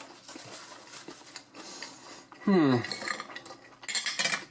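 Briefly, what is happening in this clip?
Eating sounds: a metal fork clinking and scraping on a ceramic plate and chewing, with many small clicks.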